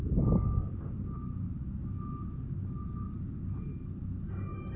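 Heavy truck's reversing alarm beeping at a steady pace, a little more than once a second, as the tractor-trailer backs slowly, over the low running of its engine. A louder burst of noise comes about half a second in.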